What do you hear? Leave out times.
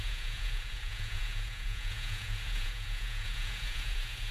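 BMW 320 racing flat out on a snow-covered track, heard from a camera mounted outside the car: steady wind rush and rumble on the microphone over the engine and tyres churning through snow.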